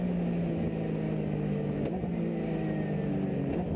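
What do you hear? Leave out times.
Porsche 911 GT3 Cup race car's flat-six engine at full throttle, heard from inside the cockpit.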